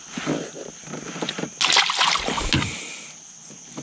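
Handling noise in a plastic fishing kayak as a small bass is released: a string of knocks and clatters on the hull with water splashing, loudest about two seconds in.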